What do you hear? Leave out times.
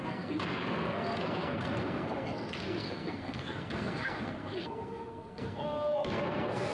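A basketball being dribbled on a wooden gym floor.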